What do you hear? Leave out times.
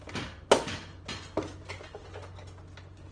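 Metal clicks and taps from hands working the steel mounting bracket and centre fastening of an electric cooktop hotplate as it is being removed.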